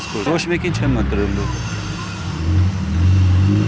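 Engine of a light box truck running as it drives slowly past close by: a low, steady engine note that grows louder about three seconds in. A man's voice is heard briefly at the start.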